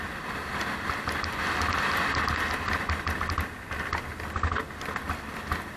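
Mountain bike tyres rolling over loose gravel and stones, a steady crunching hiss scattered with sharp clicks and rattles from stones and the bike.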